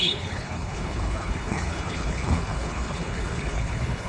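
Street traffic heard through a phone's microphone while walking: a steady rumble of cars and engines, with a short high-pitched sound at the very start and a single knock about two and a half seconds in.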